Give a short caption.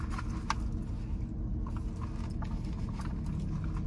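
Steady low hum inside a car with its engine running, with scattered light clicks and rattles over it.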